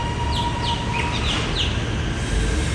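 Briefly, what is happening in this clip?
Melbourne Metro electric suburban train running on the track.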